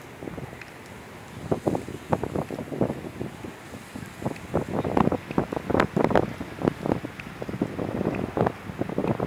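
Gusty wind buffeting the microphone: a low rush that breaks into irregular, uneven blasts from about one and a half seconds in.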